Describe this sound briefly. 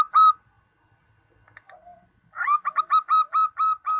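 Female zebra dove (perkutut) calling to a male.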